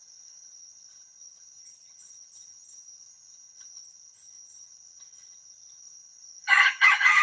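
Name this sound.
rooster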